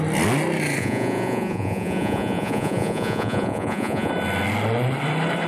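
Loud sports-car exhaust revving: the engine pitch sweeps up sharply about half a second in, falls back, holds, and climbs again near the end as the cars pull away.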